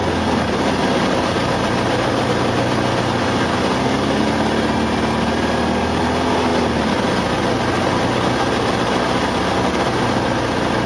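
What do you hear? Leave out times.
Ultralight aircraft's engine and propeller running in flight, heard from the cockpit over a steady rush of wind. The engine note shifts up and down as power is adjusted on the landing approach.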